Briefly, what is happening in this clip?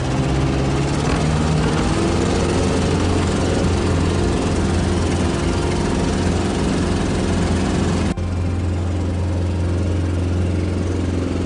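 Jabiru 430's 2.2-litre, 80-horsepower four-cylinder engine and propeller opening up for takeoff.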